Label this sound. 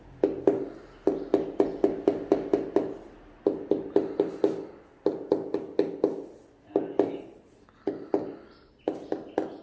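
rubber mallet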